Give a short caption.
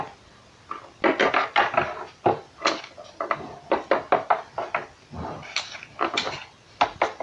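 Small plastic toy figures and props being picked up, tapped and slid across a desk: an irregular string of light clicks, knocks and rubbing.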